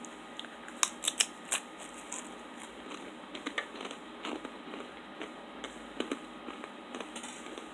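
Crunching of a bite taken from a peanut-butter-spread cracker: a few loud, sharp cracks about half a second in, then scattered quieter crackles of chewing.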